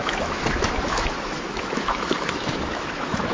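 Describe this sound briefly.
Sea water lapping and splashing close around a kayak, a crackly wash of many small splashes.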